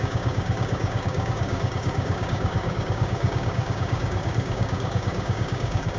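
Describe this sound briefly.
A boat's engine running steadily, a continuous low drone with a fast, even pulse.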